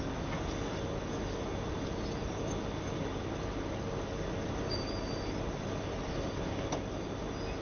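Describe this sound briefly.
Wirtgen asphalt milling machine running steadily under load: the diesel engine and the cutting drum grinding off an asphalt curb, in a constant, even din.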